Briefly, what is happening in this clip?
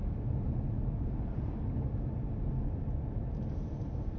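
Steady low rumble of road and engine noise inside a moving car.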